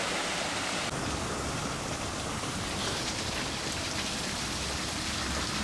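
Small waterfall and creek water splashing into a rock pool, a steady, even rush of water.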